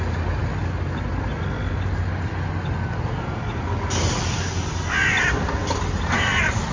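A crow cawing twice, two short harsh calls about a second apart, over a steady low rumble of street traffic. A brief hiss runs just before the first caw, and a thump comes near the end.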